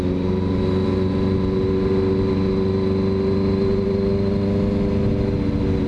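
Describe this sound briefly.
Honda CBR650F's inline-four engine under way at town speed.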